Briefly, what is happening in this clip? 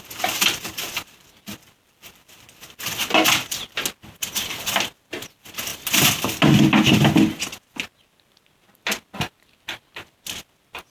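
Goat kids moving about a straw-strewn pen: scattered light taps and knocks from small hooves on the ground, a rubber tub and a plastic crate.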